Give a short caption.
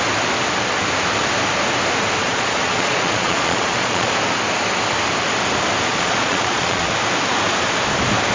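Waterfall pouring steadily into a rocky plunge pool, an unbroken rush of falling water.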